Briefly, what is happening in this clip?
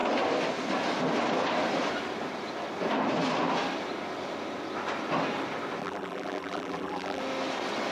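Genesis hydraulic shear on an excavator digging into a pile of scrap structural steel.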